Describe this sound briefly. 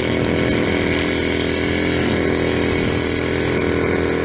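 Two-stroke 32.6 cc petrol engine of a Forestwest BM11116 multi-tool with the string-trimmer head fitted, running steadily at speed while trimming grass.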